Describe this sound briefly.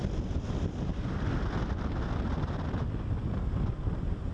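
Heavy wind rush on the microphone of a Yamaha FJR1300AE sport-touring motorcycle ridden at speed, with road and engine noise beneath.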